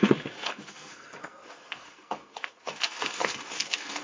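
Handling noise from unpacking: rustling and light clicks and knocks as a plastic kids' cup and other items are handled beside a cardboard box, loudest just at the start.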